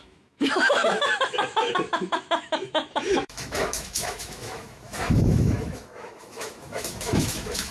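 A pet's rapid run of short, pitched cries, about five a second, lasting about three seconds, followed by two dull thumps.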